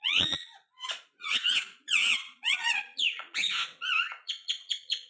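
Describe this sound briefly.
Indian ringneck parakeet calling: a quick run of about a dozen high chirps and chatter with pitch sliding up and down.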